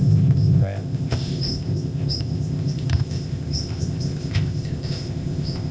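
Dry-erase marker squeaking on a whiteboard as it is written with: many short, high squeaks in quick strokes, with a few light taps, over a steady low hum.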